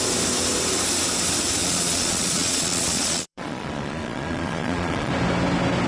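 CNC machine at work: a loud, steady hiss until a sudden cut about three seconds in. After the cut comes a steady machine hum with a low drone that slowly grows louder.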